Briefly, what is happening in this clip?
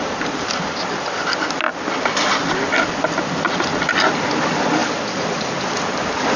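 Steady wind and sea-surf noise, with a few sharp knife clicks and scrapes as a small fish is filleted on a wooden board.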